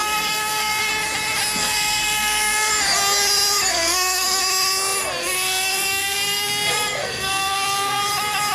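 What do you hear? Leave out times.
Nitro .18 engine of a 1/4-scale radio-control ARX 540 motorcycle running at high revs.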